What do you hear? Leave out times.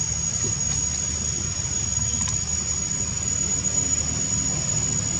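Steady, high-pitched drone of forest insects: a single shrill tone that creeps slightly upward in pitch, over a low rumble.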